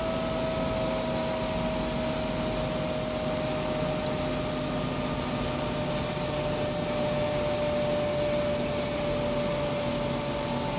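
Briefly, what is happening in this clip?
Cabin interior of a Sikorsky S-61N helicopter as its General Electric CT58 turbine winds down at shutdown. A steady, loud drone carries several whining tones that slowly fall in pitch.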